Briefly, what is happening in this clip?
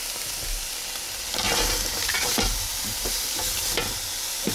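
Halved southern rock lobster basted in butter sauce sizzling on a hot barbecue grill plate: a steady frying hiss with scattered short knocks and scrapes.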